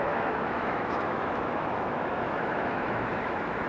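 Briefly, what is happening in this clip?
Gulfstream G650's twin Rolls-Royce BR725 turbofans.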